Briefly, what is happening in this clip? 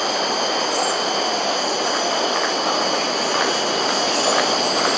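Steady insect chorus, several high continuous trilling tones held without a break, over an even background hiss.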